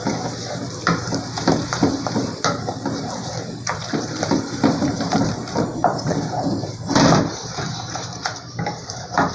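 Wooden spoon stirring mashed-potato purée in an aluminium pot, knocking and scraping against the pot's sides in irregular strokes, with one louder knock about three quarters of the way through.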